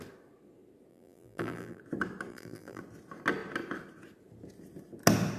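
Hard plastic being handled: an orange lens-shaped piece knocked and clicked into place on a small plastic camera-shaped fan, a string of short taps and scrapes, with the sharpest knock near the end.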